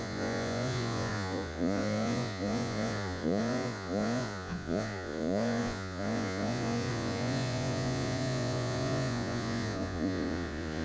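Honda CR125 two-stroke dirt bike engine being ridden hard, its pitch rising and falling again and again with throttle and gear changes. About two thirds of the way through it holds a steady pitch for a couple of seconds, then drops lower.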